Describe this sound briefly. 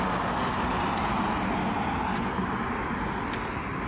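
Passing motor traffic.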